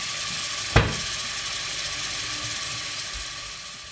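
Chopped onions frying in hot olive oil in a stainless steel pot: a steady sizzling hiss as they begin to cook and release their water, with a single sharp knock about a second in.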